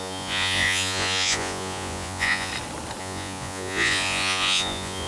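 A Mora knife's steel blade drawn freehand along the fine diamond plate of a Work Sharp Guided Field Sharpener: two slow, soft scraping strokes, each followed by a sharp click.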